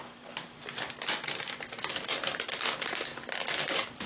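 Packaging crinkling as it is handled, in a run of quick, irregular crackles.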